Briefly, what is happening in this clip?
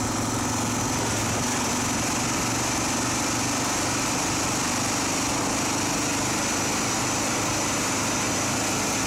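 Small engine of a vehicle running steadily while riding along a road.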